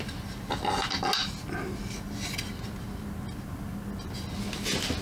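Small metal parts clinking and clicking as they are handled: a quick cluster of light clicks about a second in, a single click a little later and a soft knock near the end. The parts are bed spacers and bolts being fitted to a wooden printer bed plate.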